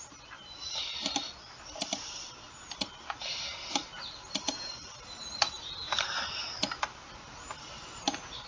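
Sharp computer mouse clicks, scattered irregularly, as straight lines are drawn in a paint program, over faint high chirping in the background.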